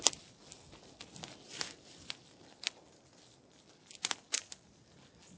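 Irregular crinkling and sharp crackles as tent fabric is handled at the door and dry leaves and snow crunch under a kneeling person.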